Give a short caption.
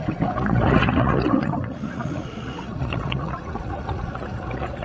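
Underwater scuba regulator breathing.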